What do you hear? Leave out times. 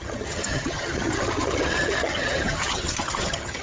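Sea water lapping and washing against shore rocks, with scattered sharp clicks and rustles from hands handling and unhooking a caught wrasse.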